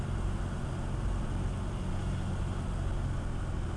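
Cessna 172R's four-cylinder Lycoming engine and propeller running, a loud steady drone heard from inside the cabin.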